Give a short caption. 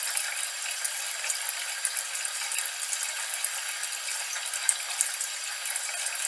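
Cold tap water running in a steady stream into a kitchen sink and splashing over hands as they knead and rinse a lump of freshly churned butter to wash out the buttermilk.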